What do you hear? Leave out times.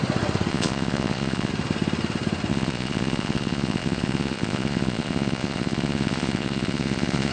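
Small engine of a motorised tracked carrier running with a rapid, steady beat.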